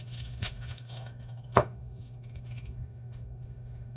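Small seashells clinking against a glass jar as they are handled, with a sharper clink a little under two seconds in as a small glass jar is set down on the table. A steady low hum runs underneath.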